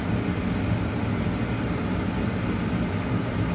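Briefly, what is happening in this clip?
Steady mechanical hum over a pot of soup boiling on the stove.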